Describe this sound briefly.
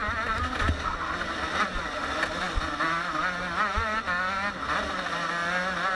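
TM KZ10 125cc two-stroke single-cylinder shifter kart engine at racing speed, its pitch rising and falling again and again as the kart accelerates and slows through tight corners. Wind rumble on the onboard microphone runs underneath.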